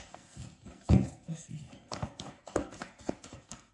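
Tarot cards being handled: a run of about a dozen irregular light slaps and clicks, the loudest about a second in.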